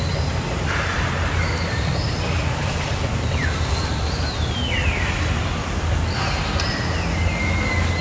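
Outdoor ambience: a steady low rumble with several high, thin animal calls that glide downward, spaced a second or more apart.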